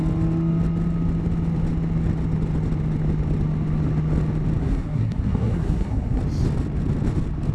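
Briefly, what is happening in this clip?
BMW S1000 XR's inline-four engine running at a steady cruise under wind rush.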